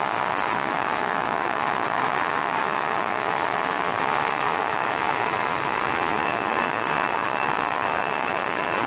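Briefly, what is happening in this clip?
Steady jet engine noise across an airport.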